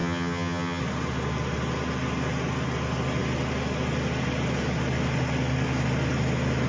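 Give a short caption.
Shantui SD16 crawler bulldozer's diesel engine running as the machine pushes soil.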